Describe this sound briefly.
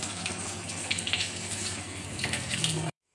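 Water running from a kitchen tap into a sink.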